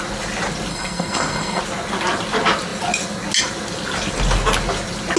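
Chopsticks and a plate tapping and clinking against a stainless steel steamer pot. There is a sharp clink about three and a half seconds in, and a heavier knock near the end as the glass lid is set on the steamer.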